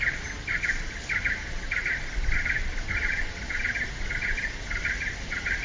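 A rhythmic series of short, buzzy chirps at one steady high pitch, a little under two a second and evenly spaced, from an unseen animal calling, over a low rumble.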